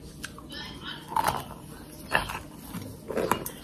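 Dry lumps of Argo cornstarch crumbling and squeaking between fingers and teeth: a few short crunches about a second apart.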